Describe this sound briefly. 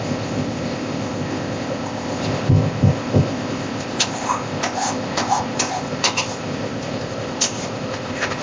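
Food frying and being stirred in a metal wok, with a steady sizzle and irregular sharp clinks and scrapes of a metal spatula against the pan, over a steady hum.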